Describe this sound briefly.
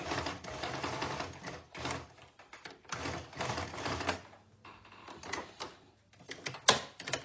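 Sewing machine stitching.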